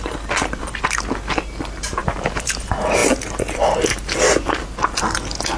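Close-up sound of a person chewing crispy fried food: a steady run of sharp, crisp crunches, with a few longer, softer mouth sounds around the middle.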